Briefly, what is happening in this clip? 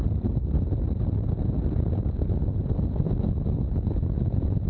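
Steady wind rush on the microphone of a camera on a BMW R1200GS riding at road speed, with the bike's running and road noise under it and a faint steady high whine.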